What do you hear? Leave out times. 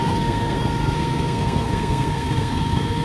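Tractor engine idling steadily with an even chugging.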